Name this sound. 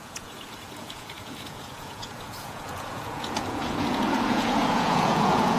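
car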